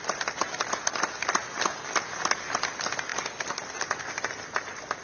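A crowd applauding, many hands clapping unevenly and overlapping, thinning out near the end.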